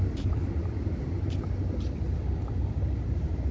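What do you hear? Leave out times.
Low, unsteady outdoor rumble, with a few faint light ticks scattered through it.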